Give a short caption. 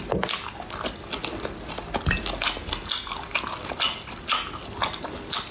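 Close-miked eating of snail meat: wet chewing with many sharp mouth clicks and lip smacks, and a few louder slurps.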